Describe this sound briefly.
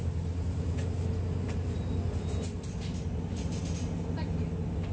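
Diesel engine of a Mercedes-Benz O-500U city bus running steadily with a deep, even hum, with light rattling clicks over it.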